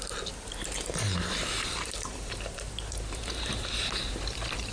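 Two people biting into and chewing boiled khinkali dumplings at close range: soft mouth clicks, with a brief low hum about a second in.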